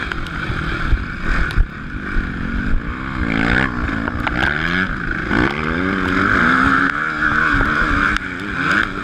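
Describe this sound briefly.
Motocross bike engine ridden hard, revving up and falling back again and again as the rider works the throttle through the track, with the odd knock from bumps.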